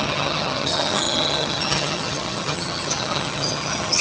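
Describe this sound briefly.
Basketball game sounds in an echoing sports hall: sneakers squeaking on the hardwood court and the ball bouncing, over faint voices from the players and bench.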